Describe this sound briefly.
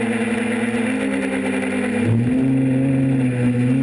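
Electric motors and propellers of a remote-controlled camera drone in flight: a loud, steady hum whose pitch wavers up and down as the throttle changes.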